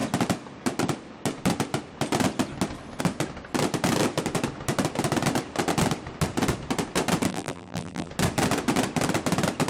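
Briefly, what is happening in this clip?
Aerial fireworks display.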